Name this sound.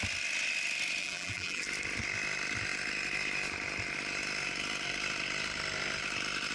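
chainsaw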